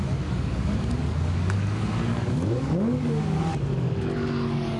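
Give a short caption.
Maserati GranTurismo's 4.3-litre V8 running loudly at low speed.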